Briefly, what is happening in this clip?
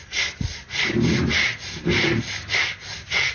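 A man breathing rapidly in and out through the mouth with rounded, O-shaped lips, each breath a short puff of air in a quick, even rhythm. This is a diaphragmatic pranayama exercise, the belly pumping with every breath. The breaths grow louder as it goes on.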